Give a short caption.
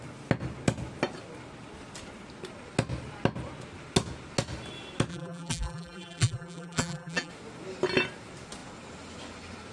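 A heavy curved cleaver chopping goat meat and bone on a wooden log chopping block.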